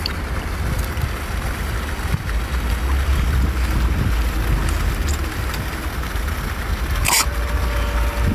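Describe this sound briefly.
Steady low wind rumble buffeting an outdoor microphone.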